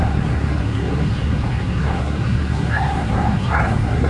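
A dog barking a few short times over a steady low rumble.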